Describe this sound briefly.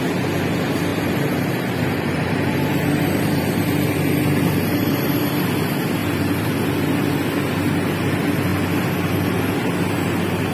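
Heavy diesel engines of Sumitomo SH350LHD excavators and dump trucks running in a steady drone while the excavators dig and load soil.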